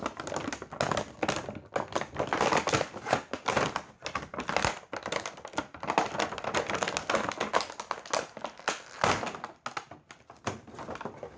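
Clear plastic toy packaging crinkling and crackling as it is handled and pulled away from a toy egg, a dense, irregular run of crackles.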